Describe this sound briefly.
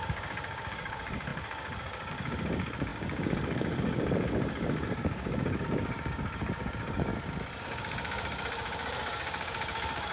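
Mahindra Yuvraj 215 mini tractor's single-cylinder diesel engine running with a rapid knocking chug while working under load, driving cage wheels through a flooded paddy field.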